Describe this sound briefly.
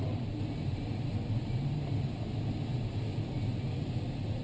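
Steady rush of airflow around the cockpit of an LS8-18 sailplane in unpowered flight, heaviest in the low end.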